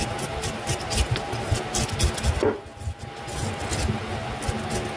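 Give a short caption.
Large kitchen knife paring the tough outer layer off a whole bamboo shoot on a cutting board: many short cutting and scraping strokes.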